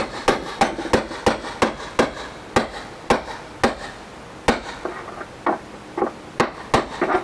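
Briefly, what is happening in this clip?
Hammer blows driving a rod through a tight press-fit hole. A few strikes come first.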